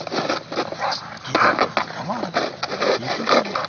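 English bulldog breathing noisily as it noses and mouths a plastic frisbee lying flat on concrete. The frisbee scrapes and clacks against the concrete in a run of short, sharp sounds.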